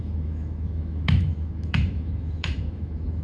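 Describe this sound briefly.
Heavy cleaver (toka) chopping through cow trotter bones on a wooden log block.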